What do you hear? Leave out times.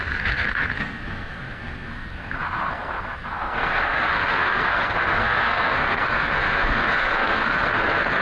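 Steady rush of wind on an action camera's microphone, mixed with mountain bike tyres running on asphalt during a fast road descent. It eases off briefly a few times.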